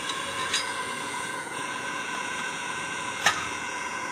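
Burner firing steadily into a steel pipe heat exchanger: a constant rush with several steady whining tones. Metal clicks as a twisted steel turbulator strip is handled and slid into the hot pipe, a light one under a second in and a sharper one about three and a half seconds in.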